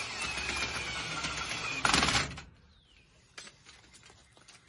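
Cordless drill running steadily for about two seconds as it drives a screw to mount a storm-door closer bracket in the aluminium door frame, then a short louder burst. After that come only faint scattered clicks and taps.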